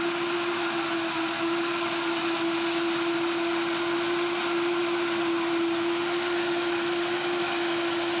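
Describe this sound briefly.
Krone BiG X 700 self-propelled forage harvester chopping maize under load: a loud, steady machine drone with one constant hum running through it, mixed with a Fendt tractor running alongside as the chopped crop is blown into its trailer.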